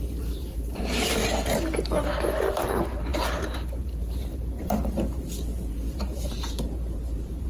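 Cardboard rustling and scraping as a box lid is lifted off, mostly between about one and three and a half seconds in, followed by a few light clicks and taps.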